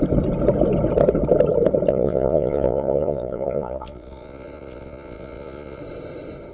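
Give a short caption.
Scuba diver breathing through a regulator underwater in a slow, even rhythm.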